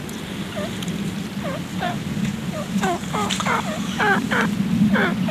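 Francolin (teetar) calling: a run of short notes, each falling in pitch, that start sparse and quicken to about three a second as they grow louder, over a low steady hum.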